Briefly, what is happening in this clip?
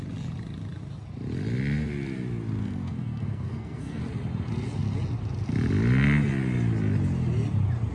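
Small four-stroke kids' dirt bike engines, a Honda CRF110 among them, riding a motocross track: the engines rev up and ease off in repeated swells as the bikes pass, with the pitch rising and falling several times.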